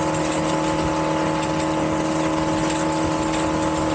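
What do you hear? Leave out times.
MerCruiser MPI boat engine running steadily at full throttle, about 4700 RPM, mixed with a rush of wind and water.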